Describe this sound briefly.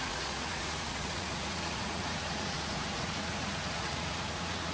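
Compact diesel tractor engine running as the tractor drives along a gravel driveway.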